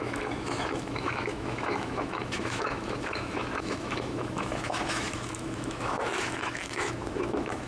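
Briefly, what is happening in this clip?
Close-miked biting and chewing of crispy fried chicken sandwich: a continuous run of wet crunches and mouth clicks.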